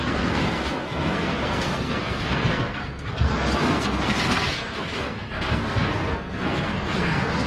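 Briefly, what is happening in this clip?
Metal rattling and clanking as small children's bicycles are pulled out of a wire-mesh steel cage, frames and wheels knocking against the mesh and each other.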